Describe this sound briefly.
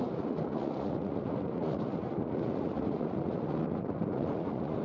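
Wind buffeting the microphone: a steady low rumbling noise.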